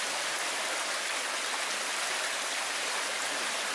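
Shallow stream running over rocks, a steady rushing of water.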